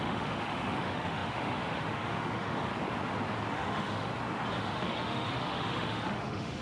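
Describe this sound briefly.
Steady rush of wind and road noise from a moving vehicle.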